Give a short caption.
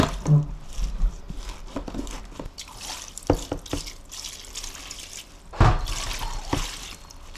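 Water poured from a glass jug into a plastic container of salted godeulppaegi greens, splashing and dripping over the leaves as the greens are covered.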